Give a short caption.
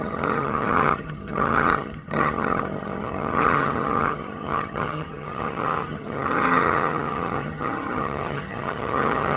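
Suzuki RM-Z250's single-cylinder four-stroke engine ridden off-road, heard close from the rider's helmet.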